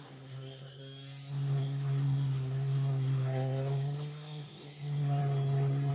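Small electric detail sander buzzing steadily as it sands a wooden axe handle. The hum gets louder about one and a half seconds in, drops briefly near the five-second mark, then comes back up.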